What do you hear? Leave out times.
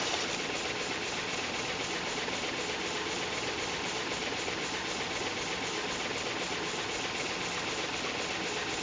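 A 6-inch belt sander running with a steel lathe chisel held in a sharpening jig and ground against a fine belt.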